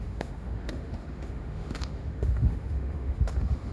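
Footsteps of a person walking, sharp steps about twice a second over a low steady rumble.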